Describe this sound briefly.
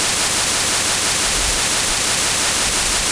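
Steady hiss of the microphone and recording noise floor, with no other distinct sound.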